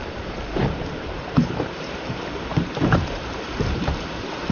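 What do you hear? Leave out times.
Water lapping against a bass boat's hull in the wind, with scattered light knocks and clicks on the boat.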